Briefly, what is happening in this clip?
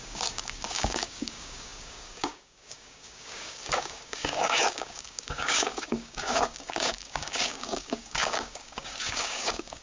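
Silicone spatula folding stiff meringue into whipped egg-yolk batter in a glass bowl: a run of irregular scraping, squishing strokes of foam against the bowl.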